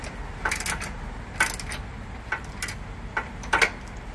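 Socket ratchet clicking in short, irregular strokes, about nine sharp clicks, as a 5/8-inch bumper bolt is backed out; the bolt is loose and turns out easily.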